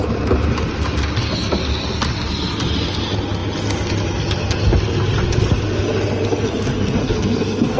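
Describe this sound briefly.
Heljan 009 narrow-gauge model locomotive Lyn running with three model coaches: a steady small motor and gear hum.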